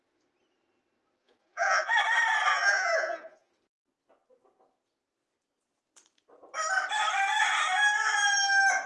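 Rooster crowing twice: a shorter crow about one and a half seconds in, then a longer one about six and a half seconds in.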